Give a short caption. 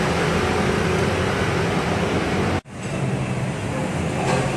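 Street ambience of traffic noise and indistinct voices, in several short stretches joined by abrupt cuts.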